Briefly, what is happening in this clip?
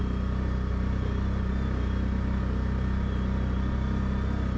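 ATV engine running steadily at low trail speed.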